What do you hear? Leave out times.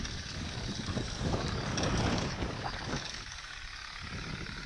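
Electric olive shaker running on its pole: a steady motor whine that wavers in pitch, under bursts of low rumble.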